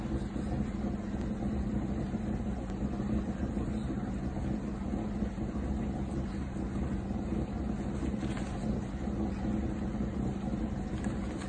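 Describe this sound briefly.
Steady low mechanical hum that holds the same pitch and level throughout.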